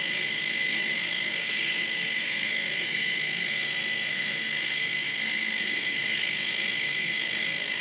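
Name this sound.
metal lathe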